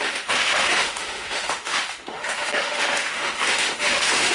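Stiff brown kraft-paper package rustling and crinkling as hands pull and tear it open, a continuous run of sharp crinkles.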